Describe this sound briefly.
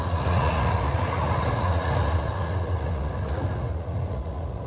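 Low steady rumble from a film trailer's soundtrack playing over a hall's loudspeakers.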